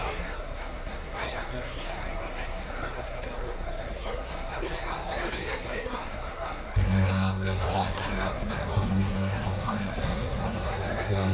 Traditional temple festivals, Binaural recordings, Zoom H6+ Soundman OKM II
Zhongzheng District, Taipei City, Taiwan